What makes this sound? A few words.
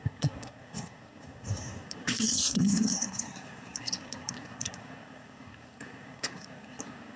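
handling noise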